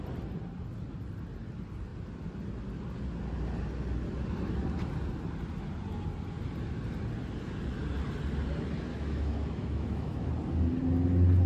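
Street traffic noise, growing louder, with a vehicle engine running close by over the last few seconds as its low hum becomes the loudest sound.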